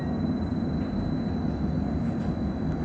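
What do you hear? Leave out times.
Inside a 2015 Inekon 121 Trio streetcar.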